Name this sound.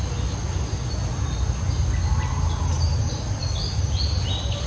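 insect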